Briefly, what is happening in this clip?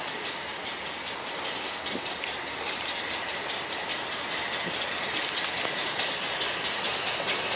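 Steam locomotive LMS Jubilee 45596 Bahamas, a three-cylinder 4-6-0, running past with its train.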